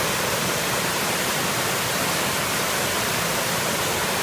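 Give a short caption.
Flood-swollen river in spate after heavy overnight rain, its water rushing past in a steady, unbroken noise.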